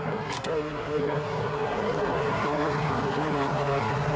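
Engine drone of a road vehicle passing: a steady pitched hum that slides slowly down in pitch as it grows louder. A sharp click comes about half a second in.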